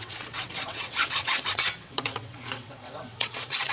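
Hacksaw cutting through blue PVC water pipe with quick back-and-forth rasping strokes; a run of strokes, a pause of about a second and a half, then a few more strokes.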